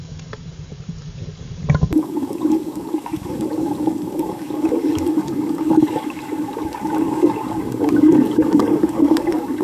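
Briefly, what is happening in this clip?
Muffled water noise recorded underwater through a camera housing: a steady, murky rush that swells and fades, with a few sharp clicks now and then.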